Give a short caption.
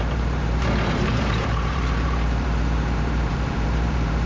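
Tractor-driven PTO wood chipper running steadily on the tractor's diesel engine.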